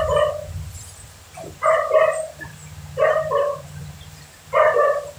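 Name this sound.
animal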